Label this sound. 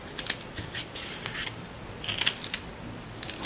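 knife peeling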